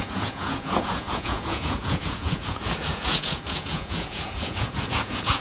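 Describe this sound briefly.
Felting sander tool rubbed over wet, soapy wool fibres in quick repeated strokes.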